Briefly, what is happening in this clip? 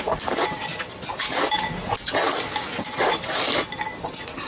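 Eating sounds: noodles slurped from a soup bowl and chewed, with many short clicks and clinks of chopsticks against ceramic bowls.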